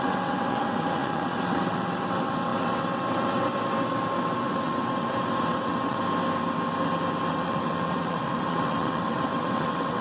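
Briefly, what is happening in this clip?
Hydrostatic test stand running a Case IH 6088/7088 combine hydrostatic pump and two-speed hydrostatic motor during a pressure test: a loud, steady machine drone with a steady whine over it.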